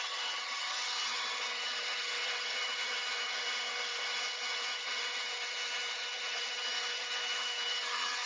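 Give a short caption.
Electric heat gun running steadily: a constant rush of blown air with a fan-motor whine, held on a part to soften old glue.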